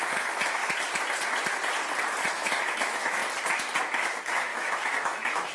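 An audience clapping, the applause thinning into separate claps near the end.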